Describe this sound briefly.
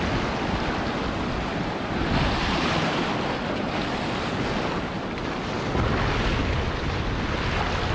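Ocean surf washing over shallow sand, with waves breaking offshore and wind buffeting the microphone.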